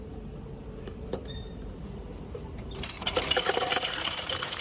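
Ice cubes clattering out of a drink fountain's ice dispenser into a paper cup, starting about three seconds in as the lever is pushed.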